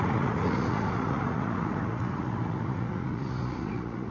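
Road traffic: a motor vehicle's engine running with a steady low hum that slowly fades.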